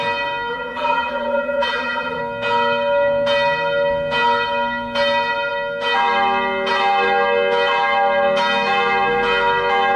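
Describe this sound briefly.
Swinging church bells cast by Perner, a set tuned c′, e♭′, g′, b♭′, being rung.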